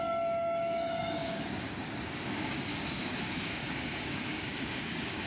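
Indian Railways electric locomotive horn sounding one held note that stops about a second in, over the loud, steady rumble of a freight train's wagons rolling past.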